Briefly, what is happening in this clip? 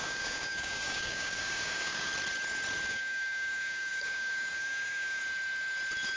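Dremel rotary tool cutting a dado in a wooden board: a steady high motor whine, with rough cutting noise coming and going as the bit is pushed through the wood.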